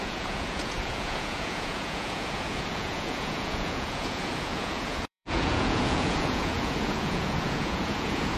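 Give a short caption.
Steady rush of a waterfall and whitewater mountain stream.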